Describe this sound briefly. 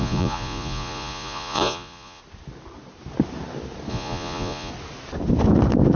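Paintball pistol fire: single sharp cracks.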